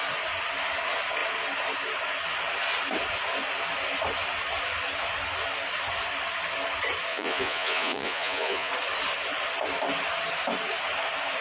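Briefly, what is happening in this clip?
Light, scattered knocks and taps of a hard plastic battery lid being set onto a tubular battery box and pressed into place, over a steady faint hiss.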